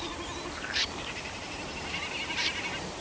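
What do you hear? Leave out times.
Wild birds calling around a wetland: about six short, sharp calls.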